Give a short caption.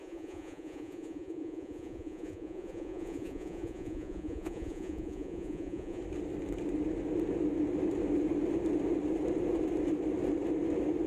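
Airbus A321-200 cabin noise from over the right wing: a steady engine drone on final approach.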